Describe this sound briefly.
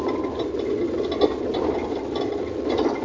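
Truck cab interior on a rough dirt road.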